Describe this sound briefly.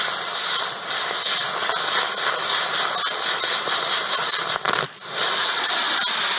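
Girandola firework.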